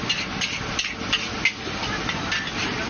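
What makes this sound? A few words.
wok spatula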